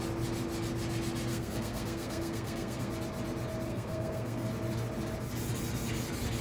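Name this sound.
metal rubbing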